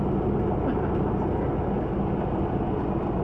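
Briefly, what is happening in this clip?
Cabin noise of a Velocity S-FG's 180-horsepower pusher engine at idle on the landing rollout.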